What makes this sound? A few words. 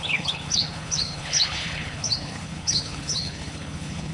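air compressor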